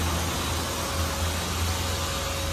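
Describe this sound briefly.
Steady machine noise: a low hum under an even hiss.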